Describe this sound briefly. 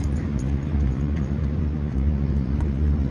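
Steady low rumble of outdoor background noise.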